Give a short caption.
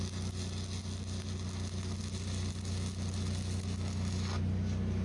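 Stick-welding arc crackling and hissing steadily as the electrode burns along a steel patch plate.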